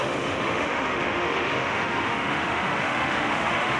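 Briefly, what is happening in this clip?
Mahindra Arjun Novo 605 DI tractor's diesel engine running steadily.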